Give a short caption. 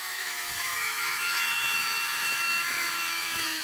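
Electric pole saw running with a steady motor whine, the pitch sagging when the chain bites into branches.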